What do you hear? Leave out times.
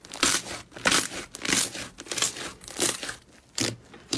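Hands squeezing, stretching and poking slime, giving sticky clicks and pops.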